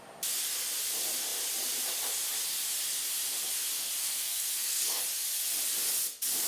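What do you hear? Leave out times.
Gravity-feed paint spray gun hissing steadily as compressed air atomises paint onto the car body.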